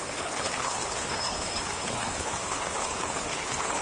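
Heavy downpour mixed with hail: a steady hiss of rain pattering on the plastic tarps of tents.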